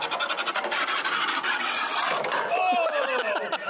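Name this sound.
toy racer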